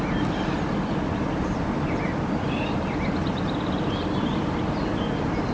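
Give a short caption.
Small birds singing.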